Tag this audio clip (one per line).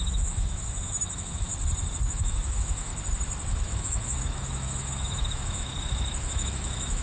ambiance
ambience
ambient
atmosphere
background
birds
crickets
farm
field
field-recording
hilltop
nature
NewZealand
soundscape
Waitomo